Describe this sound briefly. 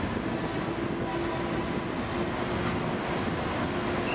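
Night street traffic around a heavy-truck convoy: diesel engines running steadily, with short horn toots now and then.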